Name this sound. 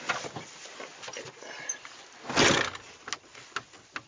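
truck door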